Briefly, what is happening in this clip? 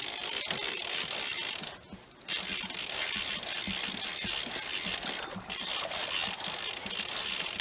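Fishing reel being wound in to check for a fish on the line: a rapid, steady clicking from the reel's gears.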